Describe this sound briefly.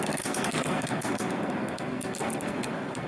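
Typing on a computer keyboard.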